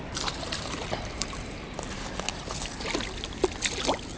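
Water lapping and dripping with a few light knocks and short plinks over a low steady rumble, as a just-caught fish is handled at the water's edge or in a small boat.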